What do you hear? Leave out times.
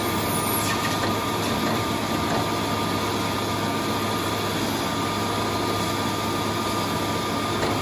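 Engine running at a steady speed: an unchanging hum with a constant high whine over it.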